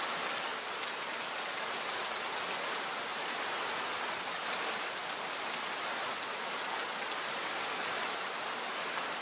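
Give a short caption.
Steady rain falling on a tin roof, with runoff water streaming off the roof's edge.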